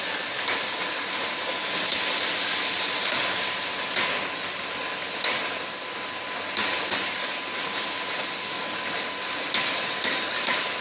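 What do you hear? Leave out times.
PET bottle filling line machinery running: a steady mechanical din with irregular sharp clicks and knocks and a faint steady whine, and several bursts of hiss.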